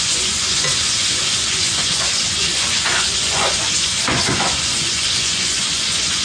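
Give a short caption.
Steady sizzle of onions, bell peppers and chicken frying in a stainless steel pan, with a few short knocks and clinks of a metal spatula against cookware.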